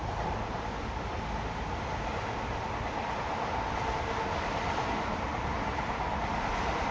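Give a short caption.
Seibu 6000 series electric train running between stations, heard from inside the car above the line breaker: steady rumble of wheels on rail with the whine of its Hitachi GTO inverter and traction motors.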